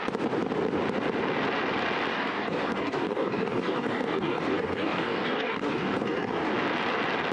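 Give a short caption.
Fireworks display: a dense, unbroken barrage of firework bursts in rapid succession.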